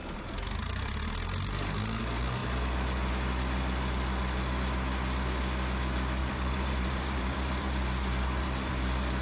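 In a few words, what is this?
tractor engine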